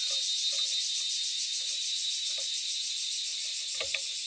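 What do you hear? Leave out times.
A dense, steady, high-pitched chorus of insects buzzing, with scattered light knocks and clicks of bamboo being handled.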